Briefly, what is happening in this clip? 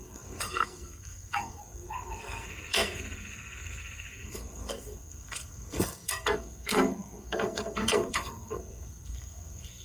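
Irregular metal clinks, taps and knocks as a C-clamp and hand tools are fitted against the flywheel hub and crankshaft end of an International Harvester Type M 6 hp hit-and-miss engine, working to free a stuck gib key.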